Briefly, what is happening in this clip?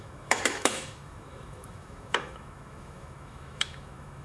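Metal clinks and knocks of a lathe steady rest being set on the lathe bed and closed around a plastic rod.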